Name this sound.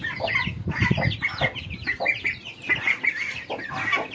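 chicken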